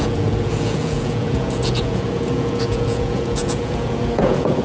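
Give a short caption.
Outboard carburetor parts being handled on a workbench: scattered knocks and clicks as hard parts are picked up and set down.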